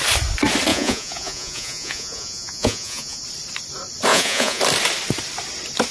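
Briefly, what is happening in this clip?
Sharp knocks of a long harvesting pole's blade chopping and prying at the fronds and fruit-bunch stalk of an oil palm, about a dozen irregular strikes.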